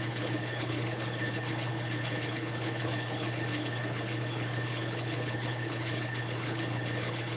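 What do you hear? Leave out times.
Metal lathe running steadily while turning an aluminium chainsaw piston: a constant motor and gear hum with a thin, steady high whine over it.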